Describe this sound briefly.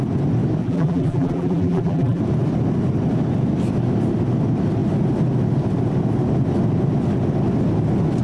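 Steady airliner cabin noise aboard a Boeing 787-8 in flight.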